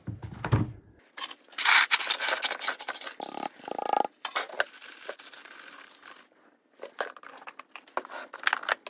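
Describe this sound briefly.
Flakes and chunks of aluminum dross tipped and dropped into a plastic tub.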